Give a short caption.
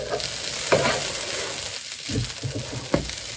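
Pizza sizzling as it fries on the hot base of an electric skillet: a steady hiss.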